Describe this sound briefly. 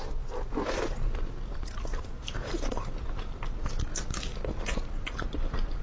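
Boiled hermit crab shells cracked and peeled apart by hand close to the microphone, with biting and chewing of the meat.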